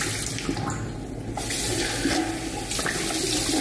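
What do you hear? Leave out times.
Tap water running into a bathroom sink while a person washes his face, splashing water up with cupped hands.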